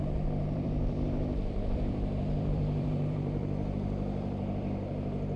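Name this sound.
boat engine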